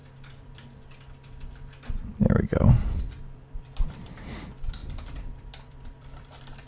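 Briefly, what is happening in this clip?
Typing on a computer keyboard: quick runs of key clicks as commands are entered.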